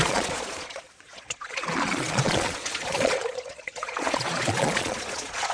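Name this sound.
water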